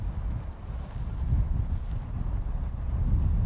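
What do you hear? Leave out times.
A golf iron striking a ball off the tee.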